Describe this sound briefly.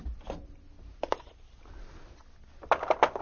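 HP 82 plastic ink cartridges being pulled out of an HP Designjet 500/800 ink supply station and handled: a series of short plastic clicks and knocks.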